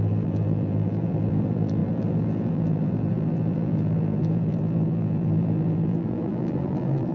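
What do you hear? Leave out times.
Running noise inside a KiHa 281 series diesel express train: a steady engine hum and rumble on the rails.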